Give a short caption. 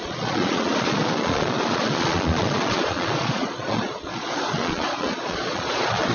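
Sea surf breaking and washing along a rocky shore, swelling and easing, with gusts of wind buffeting the microphone.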